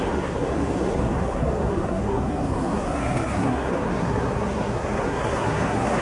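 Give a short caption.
Ocean waves breaking and washing up a sandy beach.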